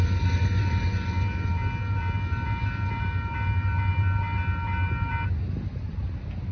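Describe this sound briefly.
Railroad crossing warning bell ringing steadily.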